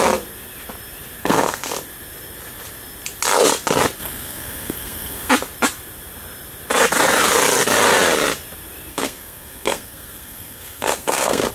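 Hands scraping and scuffing in dry dirt at the foot of a bamboo post, in a string of short bursts with one longer scrape about six and a half seconds in.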